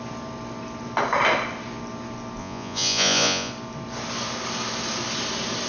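Dishes and utensils clattering twice in a stainless-steel kitchen sink, then the tap running for about two seconds near the end.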